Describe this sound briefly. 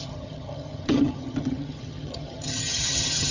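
Granules poured from a bucket into the hopper of a weighing-and-filling machine.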